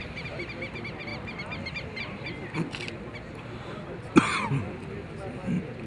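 A bird calling in a fast run of short chirps, about six a second, over a low murmur of voices. About four seconds in comes a single loud, sharp cry that falls in pitch.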